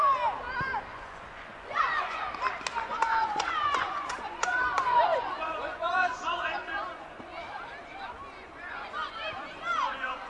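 Young footballers and spectators shouting and calling out across the pitch as a goal is scored, busiest in the first half. A few sharp knocks come in the middle.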